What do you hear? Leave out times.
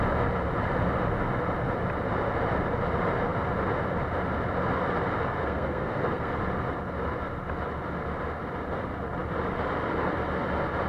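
Motorcycle engine running and wind rushing past the microphone while riding at a steady road speed.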